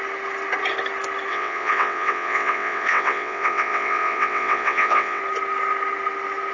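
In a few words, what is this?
electroplating setup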